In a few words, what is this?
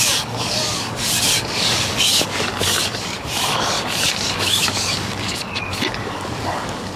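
rubbing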